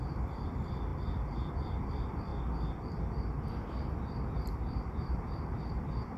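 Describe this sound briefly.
A CSX freight train's locomotives running with a low steady rumble while the train stands or creeps, and crickets chirping in a steady pulse.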